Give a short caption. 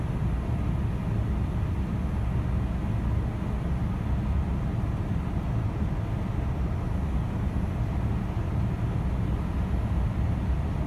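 Steady jet engine and airflow rumble heard inside the cabin of a Boeing 787-8 in flight, from a seat beside the wing.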